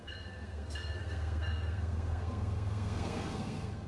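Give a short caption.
MBTA commuter rail trains passing.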